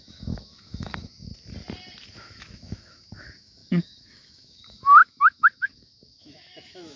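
A goat bleating briefly, with rustling and footfalls in the grass and a steady high insect buzz behind. The loudest sounds are four quick rising chirps a little after the middle.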